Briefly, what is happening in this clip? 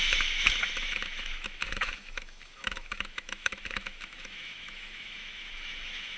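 Mountain bike rolling over a rough gravel and cracked concrete path: steady tyre and drivetrain noise with frequent clicks and rattles from bumps, getting quieter as the bike slows.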